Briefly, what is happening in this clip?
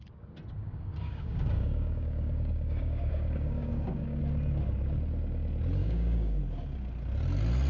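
New Holland LS160 skid steer's diesel engine running.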